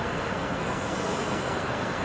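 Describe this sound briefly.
Chalk drawing lines on a blackboard.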